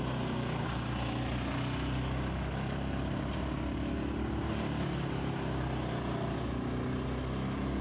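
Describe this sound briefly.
Excavator's diesel engine running steadily under hydraulic load, close up from the operator's seat, while its arm and grab move branches.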